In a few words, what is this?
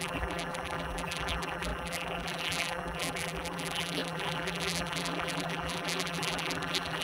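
ambience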